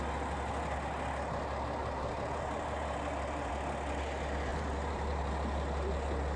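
KiHa 47 diesel railcar's engine idling at the platform: a steady, unbroken low hum.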